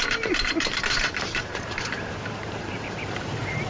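Rapid clattering and clinking of cups, saucers, spoons and glass being handled in a hurry. It is dense for about the first second and then thins out to a few scattered clinks. Faint bird chirps come near the end.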